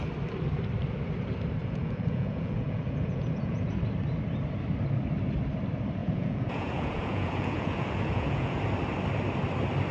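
Steady rushing of running water from a small waterfall stream into a rock pool, mixed with wind. The noise changes abruptly about six and a half seconds in and becomes hissier.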